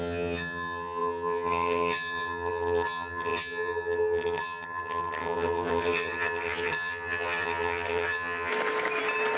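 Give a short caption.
Bell-like ringing, several steady pitches held together, with short clicks scattered through it.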